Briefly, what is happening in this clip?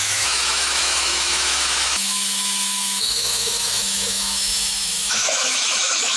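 Electric angle grinder fitted with a foam polishing pad, running and buffing compound on a painted motorcycle panel: a steady motor whine with a rubbing hiss.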